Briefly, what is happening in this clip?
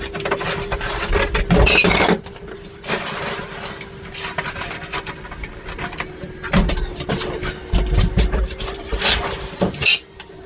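Hand tools scraping and clinking during drywall work.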